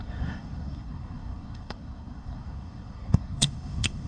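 A wooden baton knocking on the spine of a knife driven into a thin stick, splitting the wood: a few sharp knocks, one about two seconds in and then several closer together near the end, over a steady low background hum.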